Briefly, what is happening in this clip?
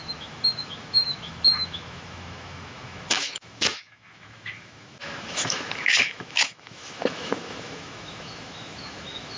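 Umarex RP5 CO2 air pistol being fired and worked by its pump action.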